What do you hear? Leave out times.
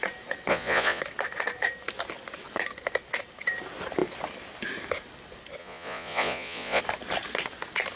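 Handling noise as a battery-operated plush toy is turned over and fiddled with: an irregular run of small clicks and taps mixed with rustling and crinkling plastic.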